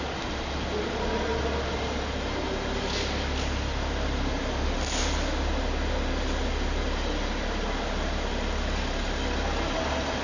The sound in the rear vaulted porch of the cathedral of santiago in bilbao.
Biscay, Spain